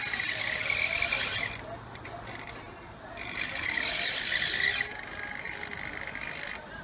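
Hobby servo motors in an RC CAT wheel loader whining through their gears as they move the loader arm. There are two louder runs of about a second and a half each, a short pause between them, then a quieter run that stops near the end.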